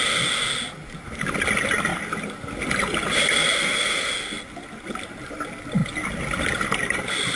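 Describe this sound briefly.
A scuba diver's regulator breathing, heard underwater through the camera housing.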